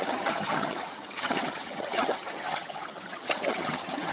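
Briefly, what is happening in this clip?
Working cocker spaniel splashing and wading through a shallow stream, with water sloshing and trickling, amid scattered rustles and clicks.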